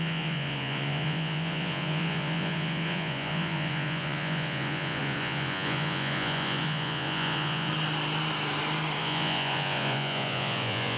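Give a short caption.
International super farm pulling tractor's diesel engine running flat out under load while dragging a pulling sled, a loud steady drone.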